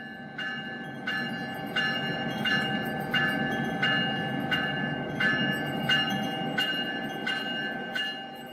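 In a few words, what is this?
train bell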